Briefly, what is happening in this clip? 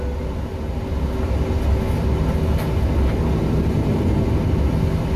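Steady drone of jet aircraft engines across an airport ramp.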